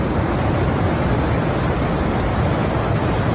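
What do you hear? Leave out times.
Whitewater rushing steadily through a man-made concrete rapids channel, a continuous roar of churning water.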